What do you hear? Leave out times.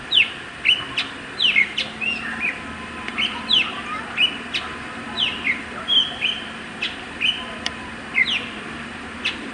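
Wild birds calling.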